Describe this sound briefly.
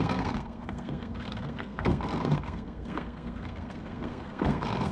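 Manual piston pump of a BP-Kawasaki 2-in-1 backpack sprayer being worked up and down to build pressure in the tank, about five louder strokes at uneven intervals.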